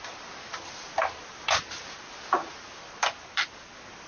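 Five short, sharp clicks at uneven intervals over quiet room tone, the second one the loudest.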